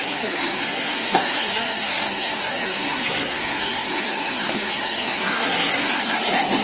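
Shallow rocky stream running steadily over stones, with one sharp knock about one and a half seconds in; the water sound grows a little louder near the end.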